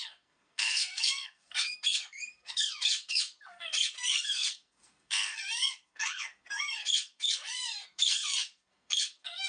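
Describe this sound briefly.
Blue Indian ringneck parakeets squawking loudly in rapid, harsh runs of calls, with only brief pauses.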